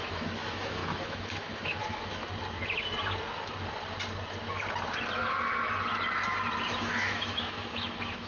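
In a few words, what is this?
quail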